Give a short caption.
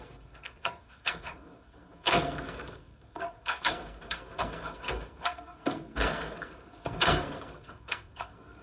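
Steel drawer of a US General rolling tool cart being slid out and pushed back in repeatedly on its metal slides, with rattling and scraping between sharp metal clacks.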